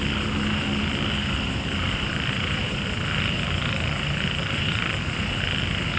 Frogs chirping, Wetland
Zoom H2n MS+XY
Nantou County, Puli Township, 桃米巷11-3號, 11 August